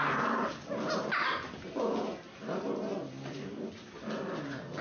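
Entlebucher Mountain Dog puppies growling and yapping as they wrestle in play, in repeated short bursts, with one sharp high yelp about a second in.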